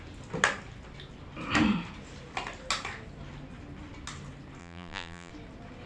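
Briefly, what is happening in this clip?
Spoons clicking and scraping against small bowls as several people eat chaat quickly, in scattered sharp clicks.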